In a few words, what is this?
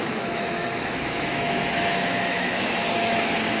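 vacuum cleaner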